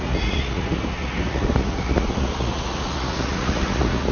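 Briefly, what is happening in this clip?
Highway traffic and wind rushing on the microphone while riding along a road.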